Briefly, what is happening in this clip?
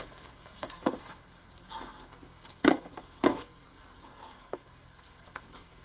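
A scatter of light clicks and taps from hands handling a wooden model steamboat while fitting rope-hung fenders and working with scissors.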